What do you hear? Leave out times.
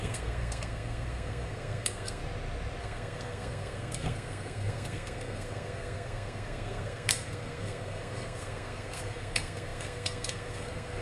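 Small metal scissors cutting the thin flange of an aluminum dental stock tray: scattered sharp snips and clicks.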